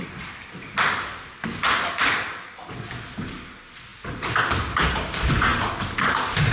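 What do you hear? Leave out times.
Table tennis rally.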